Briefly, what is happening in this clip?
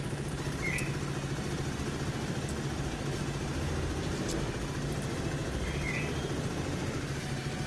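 Honda XR Tornado 250's single-cylinder four-stroke engine idling steadily while the bike stands still, with a few faint clicks over it.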